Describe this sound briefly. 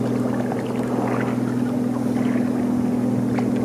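A boat engine running steadily with a low, even hum, and water splashing now and then.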